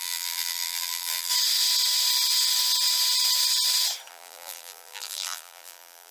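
Heat gun running, a steady hiss of blowing air with a steady whine, switched off about four seconds in. A few light clicks follow.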